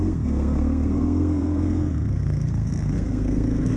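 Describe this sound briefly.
Enduro dirt bike engine running at low to moderate revs on a trail, with the throttle opening and closing so the engine note rises and falls, heard close up from the camera rider's own bike.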